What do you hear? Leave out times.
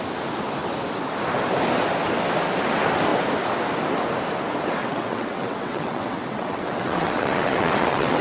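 Small waves breaking and washing up a sandy beach.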